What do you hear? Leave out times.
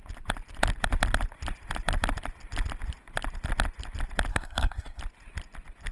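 A mountain bike jolting down a bumpy snow slope: dense rattling and knocking from the bike and its handlebar-mounted camera, with wind rumbling on the microphone.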